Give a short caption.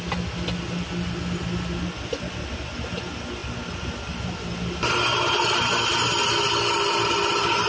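Steady low hum of a ship's workshop machinery.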